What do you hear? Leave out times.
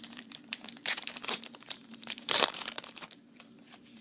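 Trading card pack wrapper crinkling and tearing as the pack is opened.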